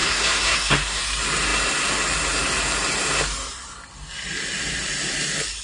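A long drag on a vape's rebuildable dripping atomiser: a steady hiss of air drawn through the firing coil that stops near three and a half seconds in. A softer hiss of the vapour being breathed out follows for about a second and a half, then fades.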